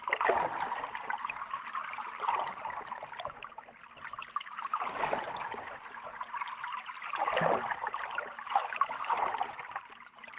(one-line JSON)
{"title": "nida pier hydrophone under water - Nida pier hydrophone under water", "date": "2008-10-22 00:31:00", "description": "Recorded in Lithuania in October 2008.", "latitude": "55.30", "longitude": "21.00", "altitude": "1", "timezone": "Europe/Berlin"}